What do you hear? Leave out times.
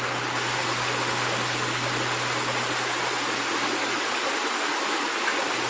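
Steady rush of running water from a rainforest stream.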